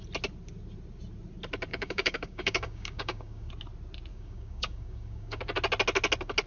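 A small pet monkey gnawing on a tennis ball: two runs of rapid clicking, each lasting about a second, with a few single clicks between, over a steady low hum inside the car.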